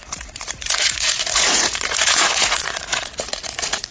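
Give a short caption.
A foil booster-pack wrapper is torn open and crumpled by hand.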